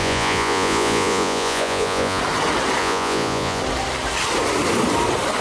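Small waves breaking and washing up a pebble beach in a steady rush of surf.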